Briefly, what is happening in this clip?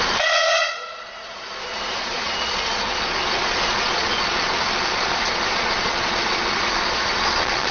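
Siemens Desiro diesel multiple unit passing close by.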